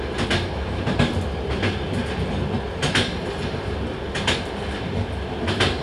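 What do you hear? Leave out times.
Train running along the track.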